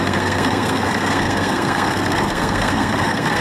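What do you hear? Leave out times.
Rice combine harvester's engine running steadily, a constant mechanical hum.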